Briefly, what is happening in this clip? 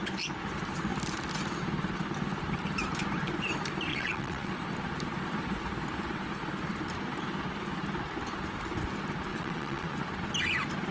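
Budgerigars pecking and nibbling at sprouted mung beans in a plastic bowl.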